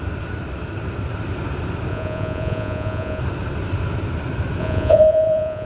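Subway train standing at a station with its equipment giving a steady low rumble. About four and a half seconds in, the two-note door chime sounds, a high tone then a lower one, signalling that the doors are about to close.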